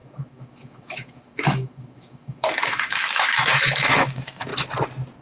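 Plastic trading-card pack wrapper crinkling and tearing for about a second and a half, starting near the middle, with a few light clicks of cards being handled before and after.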